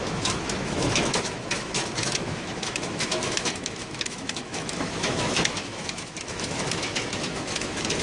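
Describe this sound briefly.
Hail and rain drumming on a minibus's roof and windscreen, heard from inside the vehicle as a dense, continuous rattle of small impacts.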